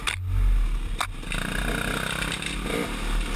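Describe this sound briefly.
Two-stroke KTM 300 XC-W dirt bike engine being ridden, its pitch rising and falling constantly as the throttle is worked on and off. Several sharp knocks and clatters from the bike come through the engine noise.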